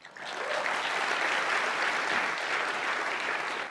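Audience applauding. The clapping swells in within the first half second, holds steady and cuts off suddenly near the end.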